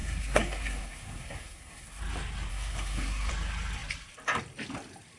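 A VAZ-2104's engine running low and steady as the car reverses slowly through puddles, with water sloshing under the tyres. The engine sound drops away about four seconds in, followed by a few sharp knocks.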